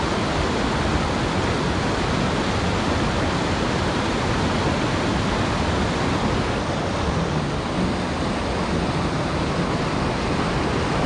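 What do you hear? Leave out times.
Steady rush of flowing water, an even noise that holds constant throughout.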